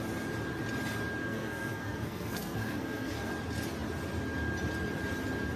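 Steady din of factory machinery with a constant high whine, and a few faint knocks.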